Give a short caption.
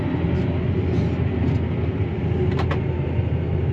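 Claas Arion 650 tractor's six-cylinder diesel engine running steadily under load, heard from inside the cab while driving over a grass silage clamp to compact it, its pitch drifting a little with engine speed. A few sharp clicks ring out in the cab.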